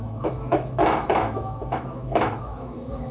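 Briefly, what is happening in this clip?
Metal spoon scraping and knocking against a stainless steel bowl while cooked rice is pressed and packed down, in irregular strokes, with a steady low hum underneath.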